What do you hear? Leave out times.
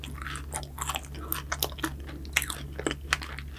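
Biting and chewing a croffle (croissant waffle) with a chocolate-crunch topping: crisp crackling crunches of the pastry and topping, coming in dense clusters with short pauses. A steady low hum runs underneath.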